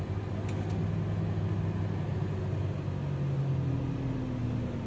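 Toyota Hiace van's engine running at low speed while it manoeuvres to park, heard from inside the cabin as a steady low hum whose pitch drops slightly near the end.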